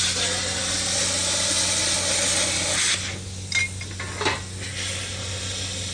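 Tenya CUT60C air plasma cutter cutting metal: the arc hisses steadily over a low hum. The hiss breaks off about three and a half seconds in, with a couple of sharp ticks, and starts again about a second later.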